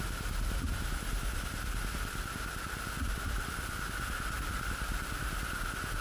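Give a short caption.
Great spotted woodpecker pecking at a fat-filled jar feeder.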